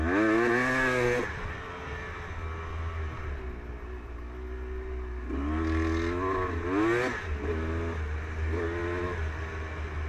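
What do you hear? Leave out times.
Dirt bike engine under way on a dirt trail, revving up in rising bursts of throttle several times and dropping back in between, over a steady low rumble.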